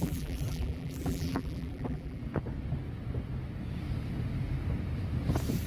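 Heritage railway carriage running along the line, heard from an open window: a steady low rumble with irregular clicks of the wheels on the rails. Wind buffets the microphone, with a few short hissy gusts near the start and again near the end.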